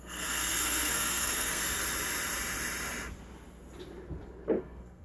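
A rebuilt dripping-atomizer vape taking a hit: a steady hiss of the coil firing and air drawn through it for about three seconds. A brief breath follows near the end.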